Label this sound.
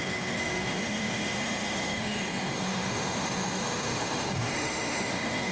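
heat gun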